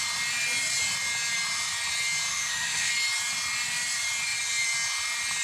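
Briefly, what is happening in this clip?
Electric hand mixer running at a steady speed, its beaters churning thick carrot cake batter in a plastic bowl.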